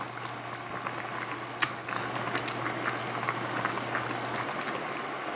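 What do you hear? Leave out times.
A wire whisk clicking rapidly against a glass measuring cup as eggs are beaten.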